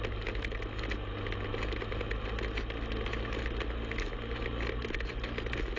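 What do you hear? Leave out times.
Honda TRX450 ATV's single-cylinder four-stroke engine running steadily under way, heard close up from the handlebars.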